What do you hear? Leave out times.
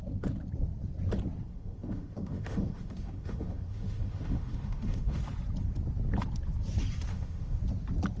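Wind rumbling on the microphone, with small waves lapping against a fishing boat's hull and many short, sharp ticks and slaps scattered through.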